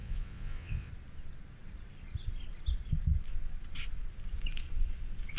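Small birds chirping and calling in scattered short notes from the scrub, over a low rumble, with a dull low thump about three seconds in.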